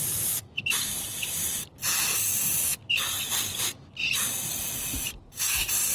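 Aerosol spray paint can hissing in a series of bursts of about a second each, with short pauses between them (about six in all), as paint is sprayed onto the surface of the water for hydro dipping.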